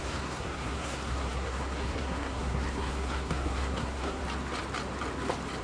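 O gauge live steam locomotive and wagons running past on garden-railway track: a steady hiss with a rapid patter of small clicks.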